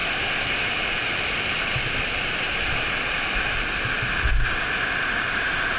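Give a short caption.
River water rushing steadily over rocks. A few short low thumps break through it.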